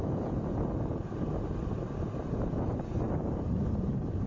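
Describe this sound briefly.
Steady wind rumble on the microphone, a loud low noise with no distinct events.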